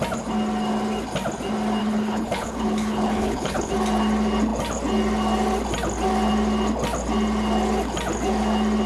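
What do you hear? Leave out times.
FastJet II inkjet pattern plotter printing: its motor whine comes in short, evenly repeated passes as the HP 45 cartridge carriage moves across the paper, with regular clicks.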